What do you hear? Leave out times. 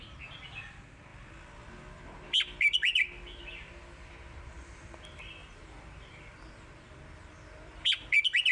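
Red-whiskered bulbul singing.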